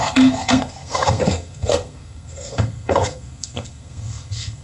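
Handling noise from circuit boards being moved about on a wooden table: several soft knocks and rustles in the first couple of seconds, two more around the middle, then only a few faint taps.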